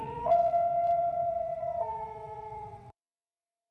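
A long howling cry, rising at first and then held on one pitch, dropping to a lower held note about two seconds in, and cut off abruptly after about three seconds.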